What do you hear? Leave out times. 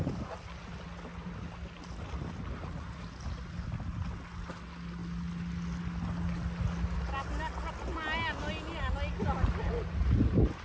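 Wind buffeting the microphone and small waves lapping against shoreline rocks.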